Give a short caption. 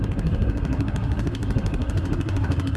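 Engine of a small passenger ferry boat running steadily.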